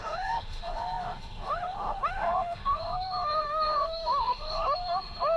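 A dense chorus of overlapping animal calls: many short, wavering, pitched cries, with a thin steady high tone joining about halfway through.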